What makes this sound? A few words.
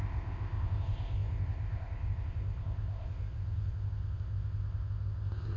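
car engine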